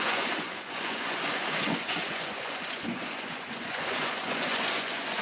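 Plastic air-cushion packing crinkling and rustling, with cardboard scraping as a long cardboard guitar box is pulled out of a shipping carton. One sharper crack about one and a half seconds in.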